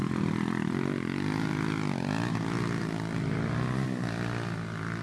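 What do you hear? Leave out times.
Dirt bike engines revving hard on a steep hill climb, the pitch rising and falling as the throttle is worked.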